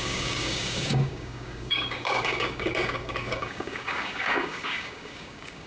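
Kitchen faucet running into a water bottle, shut off about half a second in with a knock. A few light clatters and clicks follow, with one sharp click past the middle.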